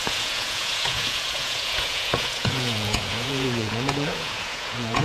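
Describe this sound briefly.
Pork ribs sizzling steadily as they fry in a nonstick pan, stirred with a wooden spatula that clicks against the pan now and then.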